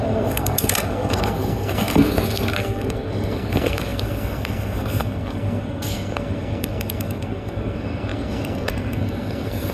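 Handling of a pen and a Tombow MONO correction tape dispenser on a paper notebook: scattered light plastic clicks and taps, with one sharper knock about one and a half seconds in, and the tape being run across the paper. A steady low hum runs underneath.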